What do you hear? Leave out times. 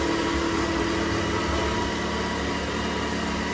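Robot vacuum cleaner running: a steady motor whir with a faint, constant whine.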